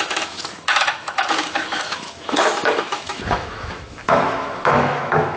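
Front panel of a Baxi 600 Combi 2 gas boiler being unclipped, lifted off and set down: a string of clanks and rattles with several sharp knocks.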